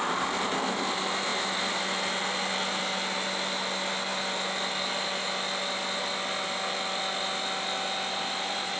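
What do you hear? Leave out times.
External electric vacuum pump running steadily with a whine as it sucks the air out of a vacuum bag through a Lava V500 vacuum sealer.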